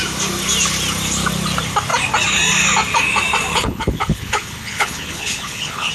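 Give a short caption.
Aseel chickens clucking and calling.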